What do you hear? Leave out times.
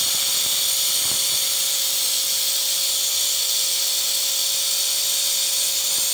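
A car's petrol engine running steadily, heard close over the engine bay, with a loud high hiss and steady whining tones over it. The engine is running during a carbon-cleaning treatment, with cleaner liquid fed in through a hose.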